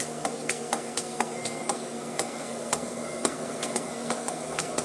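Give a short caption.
Construction machinery engines running steadily.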